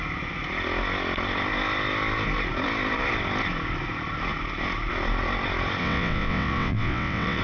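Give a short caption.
Dirt bike engine running along a trail, its pitch rising and falling with the throttle, with a few sharp knocks from bumps.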